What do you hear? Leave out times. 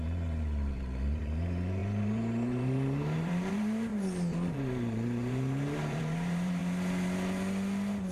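Engine of a turbocharged VW Gol revving hard under acceleration, heard from inside the cabin.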